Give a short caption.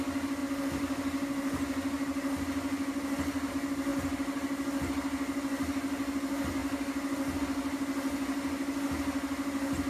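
Escalator running: a steady, loud mechanical hum with a fast, continuous low rattle from the moving steps.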